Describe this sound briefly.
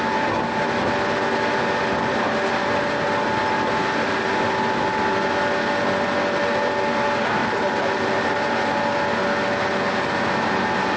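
JNR 117 series electric train in motion at a steady speed: a constant whine from the traction motors and gears, with several steady tones held throughout, over running noise.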